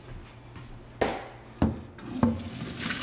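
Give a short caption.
Three metal clanks of a cooking pot.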